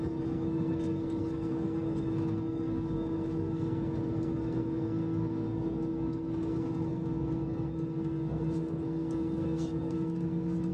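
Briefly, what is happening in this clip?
An Airbus A320's CFM56 jet engines run at taxi power, heard from inside the cabin over the wing. The sound is a loud, steady whine over a low rumble.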